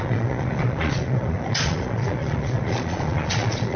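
A small stick rubbing a rub-on transfer onto a plastic egg, a faint scratchy scrubbing with a few soft scrapes, over a low steady hum.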